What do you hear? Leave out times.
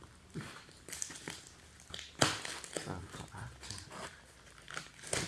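A cardboard pillow box being opened by hand: its flaps are pulled apart with irregular crinkling, scraping and crackling.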